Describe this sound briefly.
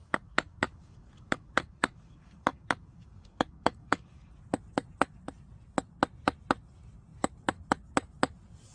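Bricklaying trowel tapping cement bricks to bed them level in mortar.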